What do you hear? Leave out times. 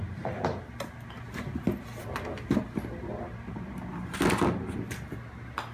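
A kitten batting at an indoor putting mat's plastic cups, holes and golf balls: irregular knocks, taps and rattles.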